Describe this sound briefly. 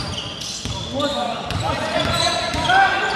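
Basketball game sounds in an echoing gym: the ball bouncing on the hardwood floor with sharp knocks, sneakers squeaking in short squeals, and players calling out.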